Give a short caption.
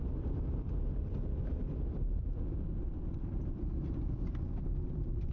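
Car interior noise while driving: a steady low rumble of engine and tyres on the road, loud and unbroken.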